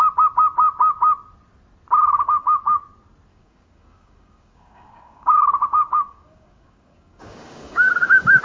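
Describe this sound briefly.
Male zebra dove (perkutut) singing.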